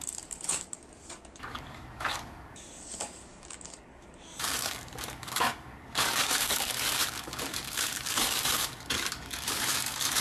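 Clear plastic bags around a plastic model kit's parts crinkling as hands handle them: scattered light rustles and clicks at first, one sharp click about five and a half seconds in, then steady, louder crinkling to the end.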